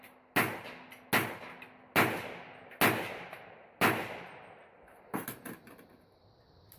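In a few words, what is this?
rifle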